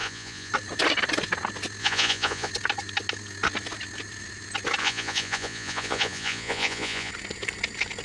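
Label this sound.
stirring pan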